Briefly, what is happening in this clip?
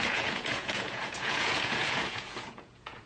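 Paper fast-food packaging rustling and crinkling as it is handled.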